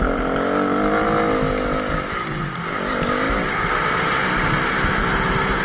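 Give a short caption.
Honda CRF 250 four-stroke single-cylinder motocross engine heard onboard, revving up through the gears and dropping off again and again, with several sharp falls in pitch and level where the throttle is shut for jumps and corners.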